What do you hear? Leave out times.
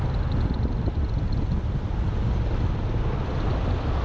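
Steady low wind rumble and road noise from a motorcycle riding at speed.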